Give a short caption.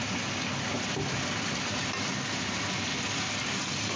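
Chopped pork for sisig sizzling steadily in a hot buttered pan just after soy sauce is poured in, stirred with a wooden spatula.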